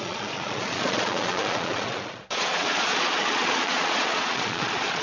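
Small waves washing up over a sandy beach and draining back: a hiss of water that swells and fades, breaks off abruptly about two seconds in, then carries on as a steady surf wash.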